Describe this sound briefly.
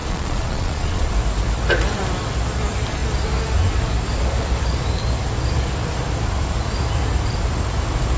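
Outdoor insects calling.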